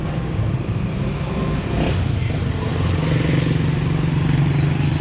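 Small motorcycle engine of a Philippine tricycle (motorbike with sidecar) running close by as it passes, growing louder about halfway through.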